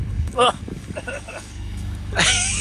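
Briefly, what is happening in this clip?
An engine runs steadily while a car burns oil and throws thick smoke.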